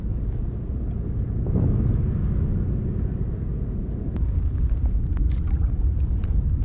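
Steady low rumble of wind buffeting the microphone, with a few light clicks and taps in the second half.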